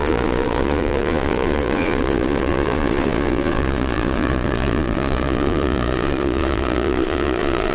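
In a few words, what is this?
subway train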